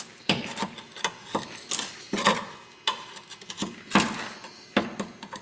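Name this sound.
reciprocating saw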